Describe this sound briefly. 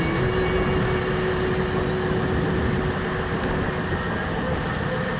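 Boat engine running under way: a steady drone mixed with wind and water noise.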